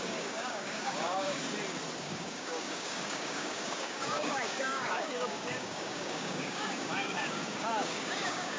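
Background chatter of several people over the steady wash of shallow surf, with some wind noise.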